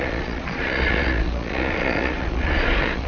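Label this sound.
footsteps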